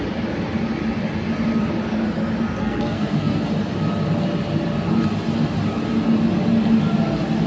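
Steady low mechanical drone of machinery running, with a faint higher whine over it.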